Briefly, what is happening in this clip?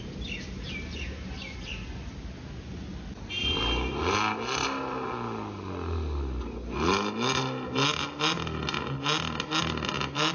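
Hyundai i20's engine revved through a newly fitted aftermarket valvetronic exhaust.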